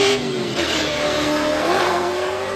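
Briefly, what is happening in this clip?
Drift car going by sideways.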